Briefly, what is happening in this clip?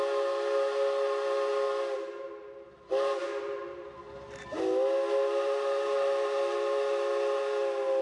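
Steam whistle of a replica Climax logging locomotive sounding two long blasts, one short and one long, the standard signal for a road crossing; each blast is a chord of several notes. Before the whistle, the steady rumble and clicking of train wheels rolling over rail joints, heard from aboard the train.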